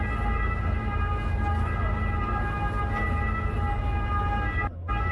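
Motorboat engine running steadily under way: a low rumble with a steady high whine riding over it. The sound cuts out for a moment about four and a half seconds in.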